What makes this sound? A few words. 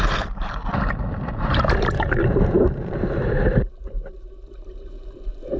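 water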